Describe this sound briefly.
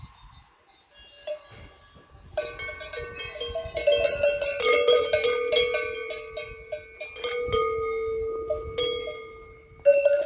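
Bells on grazing cows' collars clanking and ringing irregularly as the cows move their heads.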